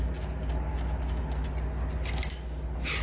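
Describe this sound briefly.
Small clicks and scrapes of an electrical wire being worked loose from a plastic wall-switch terminal.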